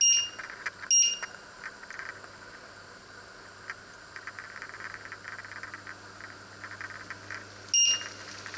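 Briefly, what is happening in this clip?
An electric hob's touch-control panel beeps eight short times, in pairs and singles, as its power and timer are set. Underneath, asparagus simmers and sizzles in liquid in the pan.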